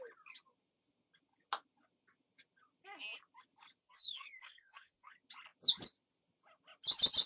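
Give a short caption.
African grey parrot calling: a string of falling whistled glides, short high squeaks and whistles, and sharp clicks. These are the crow-like special sounds the bird imitates.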